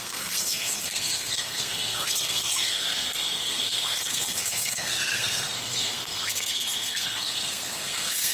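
Wet outdoor ambience on a rainy day: water dripping and trickling on concrete, with birds chirping, and one sharp click about six seconds in.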